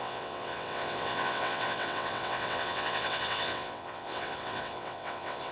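Benchtop drill press running with its bit cutting down through a broken bolt in a tractor's exhaust manifold. A high squeal from the cut drops out briefly twice, a little past the middle, then returns.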